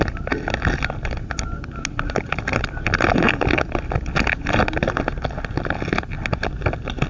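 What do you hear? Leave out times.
Plastic chocolate-bar wrapper crinkling and tearing as fingers peel it open, with quiet, irregular crackles.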